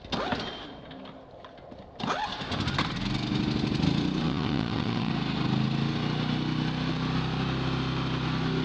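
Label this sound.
generator engine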